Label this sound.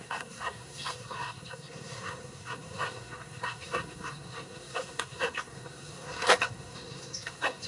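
chicken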